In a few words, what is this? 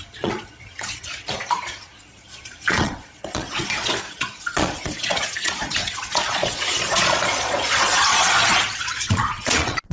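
shower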